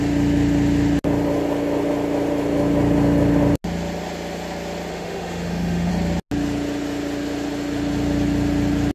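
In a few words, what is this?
machine hum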